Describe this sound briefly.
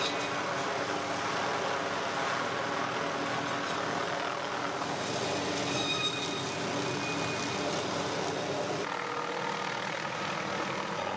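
MD 500 helicopter hovering with its suspended tree saw running, giving a steady mix of engine, rotor and saw noise. The tone and balance change abruptly several times.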